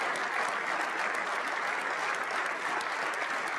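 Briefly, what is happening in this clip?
Sustained applause from a legislative chamber audience.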